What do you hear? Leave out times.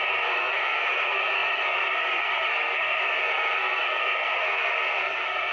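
Yupiteru multi-band scanner tuned to the ISS downlink on 145.800 MHz gives a steady rush of FM receiver hiss while no signal comes through between transmissions.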